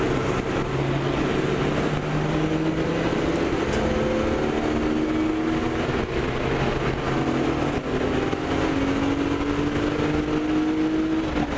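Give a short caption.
BMW 325i straight-six engine heard from inside the cabin under hard driving.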